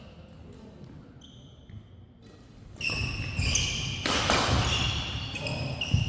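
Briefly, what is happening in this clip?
Badminton doubles rally on an indoor court mat.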